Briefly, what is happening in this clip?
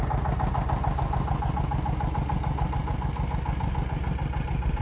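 Single-cylinder diesel engine of a two-wheel walk-behind tractor running steadily under way.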